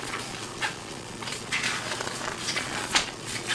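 Paper rustling: instruction sheets being handled and leafed through, with soft crinkles a few times each second.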